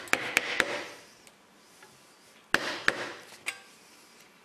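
Machete blade chopping and paring into a wooden stick laid across a wooden post. A quick run of four sharp knocks with scraping cuts comes first, then after a pause three more.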